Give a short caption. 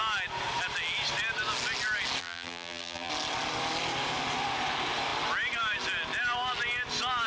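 Several mini stock race cars' small four-cylinder engines running hard together, their pitch rising and falling over and over as they rev and lift through the turns.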